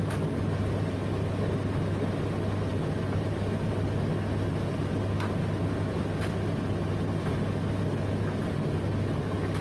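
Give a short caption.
Indesit IDC8T3 8 kg condenser tumble dryer running mid-cycle, a steady hum of drum and fan.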